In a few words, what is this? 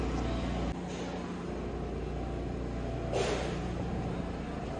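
subway train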